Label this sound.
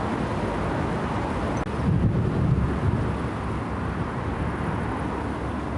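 jet airliner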